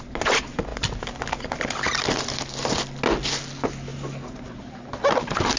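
Gloved hands handling a sealed trading-card box, with a couple of sharp knocks, the loudest about two and a half seconds in. Then, about four and a half seconds in, a foil pack wrapper crinkles and starts to tear open.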